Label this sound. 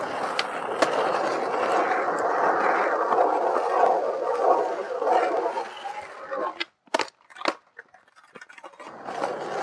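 skateboard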